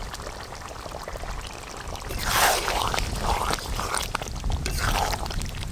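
Metal spatula stirring a thick mutton and potato curry in a metal pot: wet sloshing, scraping strokes that start about two and a half seconds in and repeat every half second or so, with a sharp clink of metal on the pot near the end, over a low rumble.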